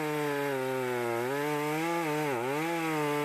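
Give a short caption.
Echo CS-450 two-stroke chainsaw cutting through an oak log at high revs, its engine pitch dipping and recovering again and again as the chain bites under load.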